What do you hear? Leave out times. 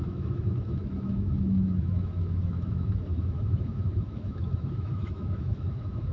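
Low, steady rumble of a car's engine and road noise heard from inside the cabin while creeping in stop-and-go traffic.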